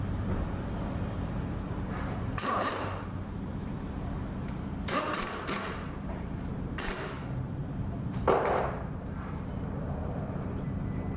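Compressed-air blow gun fired at an engine block in several short blasts, three of them close together in the middle, over a steady low hum.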